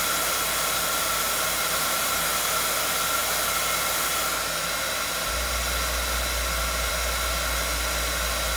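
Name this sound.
heat gun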